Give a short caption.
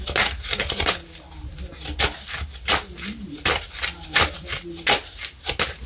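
A deck of tarot cards being shuffled by hand: a string of sharp, irregular card snaps and slaps.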